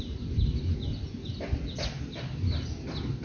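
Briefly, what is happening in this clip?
Birds chirping in many short, quick, falling calls over a low rumbling background noise.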